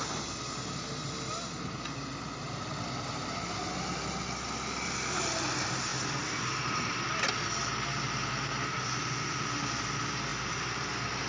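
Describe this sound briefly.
Doosan hydraulic excavator's diesel engine running steadily under load, with its pitch rising and falling several times as the boom and bucket dig and dump soil.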